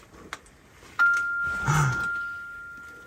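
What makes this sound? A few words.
toy doll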